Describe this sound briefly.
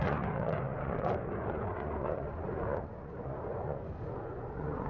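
F-35A Lightning II's single F135 afterburning turbofan running hard, a loud, rough jet rumble that rises and falls as the fighter maneuvers.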